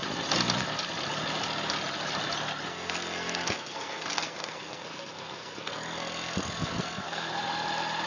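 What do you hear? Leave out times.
Single-cylinder four-stroke engine of a TVS XL100 moped running under way.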